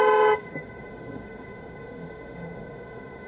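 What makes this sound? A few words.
car horn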